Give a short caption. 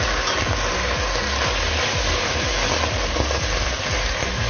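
Mixed vegetables sizzling steadily in hot oil in a stainless steel pot while being stirred with a wooden spatula, with the scrape and occasional knock of the spatula against the pot.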